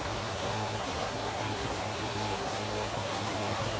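A river flowing over a rocky bed, heard as a steady, even rushing.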